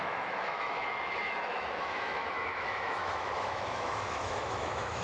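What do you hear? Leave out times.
Jet airliner engine noise played through loudspeakers for a model KLM airliner taxiing at a miniature airport: a steady rushing whine.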